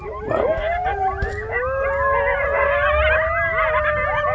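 Several coyotes howling and yipping at once, their wavering calls overlapping, with one long howl held from about halfway through.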